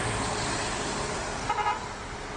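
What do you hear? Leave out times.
A road vehicle passing close by, its engine and tyre noise swelling and fading.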